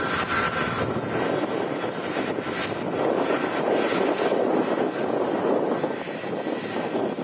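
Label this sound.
jet engine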